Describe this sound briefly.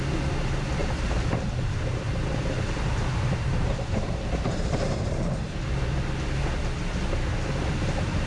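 Steady engine and road rumble inside a moving city bus.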